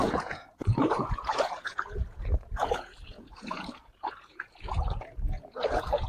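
Water splashing and sloshing in uneven bursts, with a few low thuds near the end.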